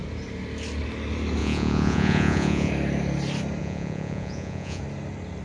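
A motor vehicle passing by on the road. Its engine and tyre noise grow louder to a peak about two seconds in, then fade away.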